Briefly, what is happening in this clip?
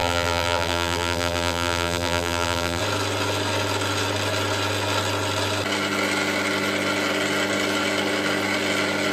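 Cowells 90 lathe running steadily under power.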